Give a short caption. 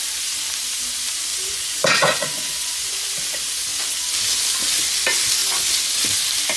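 Diced celery frying with a steady sizzle in hot oil in a stainless steel pan, stirred with a wooden spatula.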